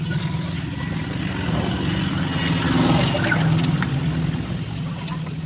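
A steady engine hum that grows louder around the middle and then eases, with a few faint clicks.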